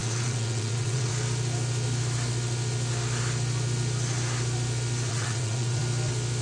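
Electric bench grinder running steadily with a strong low hum, a small dagger part held against its spinning buffing wheel for polishing.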